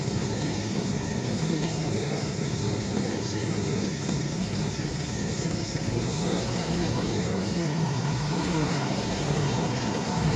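Restored Kawasaki TD40 two-stroke brush-cutter engine running with no load. It holds a steady speed for about six seconds, then revs up and down a few times and settles at a higher speed near the end.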